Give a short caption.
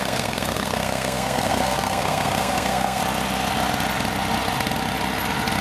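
Snow blower's small engine running steadily as the remote-controlled rig clears snow.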